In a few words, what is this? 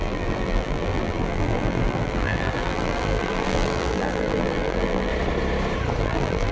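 motorcycle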